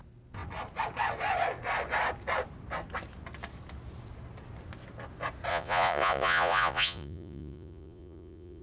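A key dragged hard over a car's painted body panels, scratching the paint in a run of harsh scraping strokes that stops about six and a half seconds in. A single steady low tone follows.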